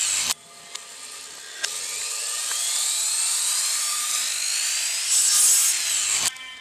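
Electric compound miter saw running with a high whine and cutting through small wooden blocks. The motor cuts off suddenly about half a second in, then spins up again for a second cut near the end, which stops abruptly.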